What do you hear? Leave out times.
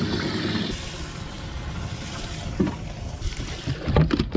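Water splashing and churning in a bass boat's open livewell, a steady rushing noise.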